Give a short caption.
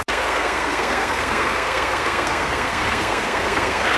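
Flowing water of a shallow stream, a steady rushing that changes tone abruptly several times, with a few short louder noises on top.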